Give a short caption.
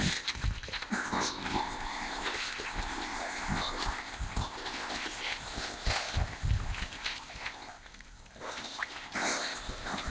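Water rushing and splashing along the hull of a small sailing yacht under way, with wind buffeting the microphone.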